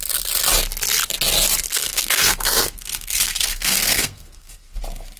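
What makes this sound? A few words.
Velcro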